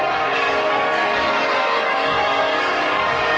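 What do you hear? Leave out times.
Change ringing on Liverpool Cathedral's ring of thirteen bells, the heaviest ringing peal in the world, with an 82 cwt tenor in A♭. The bells strike one after another without a break, their tones overlapping and hanging in the air.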